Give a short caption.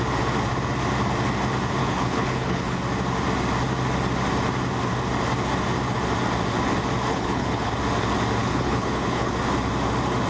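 Ag-Cat agricultural biplane's engine running steadily at an unchanging pitch, with a strong low note underneath.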